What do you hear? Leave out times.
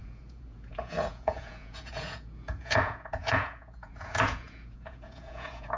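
Kitchen knife chopping baby carrots on a wooden cutting board: sharp knocks of the blade hitting the board, coming irregularly and sometimes two or three in quick succession.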